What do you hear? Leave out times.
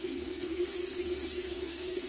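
Bathroom faucet running cold water for rinsing a freshly shaved head: a steady rush with a low hum.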